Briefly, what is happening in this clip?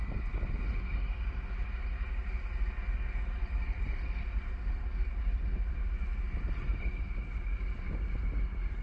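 Heavy wind buffeting on the microphone over the steady drone of a passing container ship's and its escort tugboat's engines.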